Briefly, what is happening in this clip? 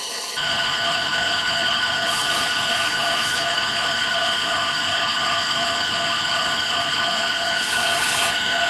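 Sperry aircraft directional gyro's rotor motor spinning up.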